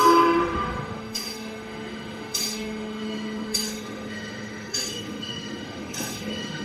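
Steam locomotive whistle sounding one chord for about a second as the engine leaves the shed. Its bell then rings about once a second over a steady low hum.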